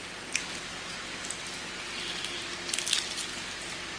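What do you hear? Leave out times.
Eating a nori-wrapped rice ball.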